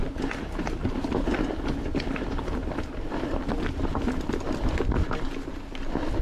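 Rockrider XC 100 S mountain bike climbing a steep rocky trail: tyres crunching over stones, with irregular clicks, knocks and rattles from the bike.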